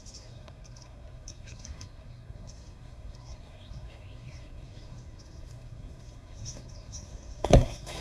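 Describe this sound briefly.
Spotted doves cooing in short phrases of two or three low notes.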